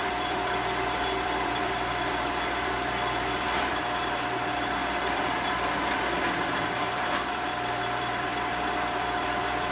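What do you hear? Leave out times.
1954 Shopsmith running as a drill press: a steady motor hum with a high whine as the bit bores into a wooden bass body blank.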